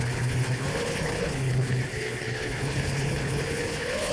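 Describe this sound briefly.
Small FPV racing quadcopter's brushless motors and propellers buzzing, the pitch rising and falling constantly with the throttle.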